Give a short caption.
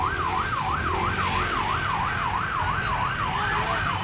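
Police car siren in a fast wail.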